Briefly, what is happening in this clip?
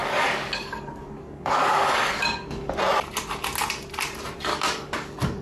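Kitchen utensils clinking, tapping and scraping against dishes during food preparation.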